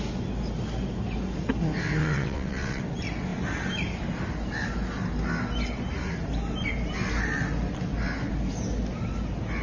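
Crows cawing repeatedly, with many short harsh calls throughout.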